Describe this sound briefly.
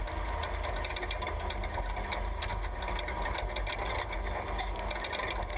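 Off-road race vehicle driving hard over a rough dirt track: the engine runs steadily under power, with constant rattling and jolting from the body and suspension over the bumps.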